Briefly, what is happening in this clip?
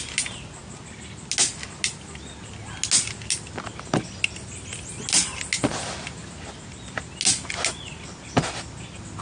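Rustling.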